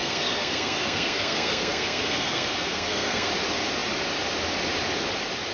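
Steady rushing of a nearby mountain river, with a few faint high bird chirps in the first half; the sound begins to fade near the end.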